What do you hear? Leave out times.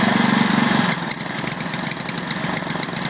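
Lifan 5 HP single-cylinder small engine running with its oil-saturated air cleaner being refitted.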